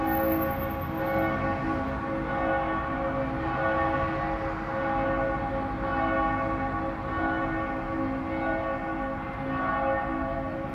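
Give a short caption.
Church bells ringing on and on, several bells struck again and again so that their tones overlap and hang in the air.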